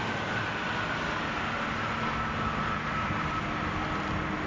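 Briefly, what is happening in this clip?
Highway traffic.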